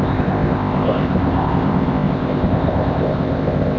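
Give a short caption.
Steady low outdoor rumble with no distinct events, the kind left by wind on the microphone or distant traffic.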